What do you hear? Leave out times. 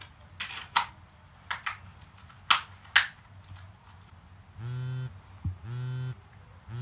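A run of sharp clicks and knocks.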